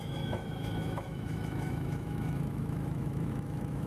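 Motorboat engine running steadily.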